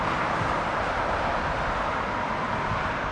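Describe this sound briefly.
Boeing 767-300BCF freighter's jet engines during touchdown and landing rollout.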